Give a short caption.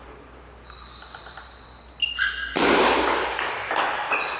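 Table tennis ball clicking off rubber paddles and the table in quick rallies, each hit a short sharp tap with a brief ringing ping.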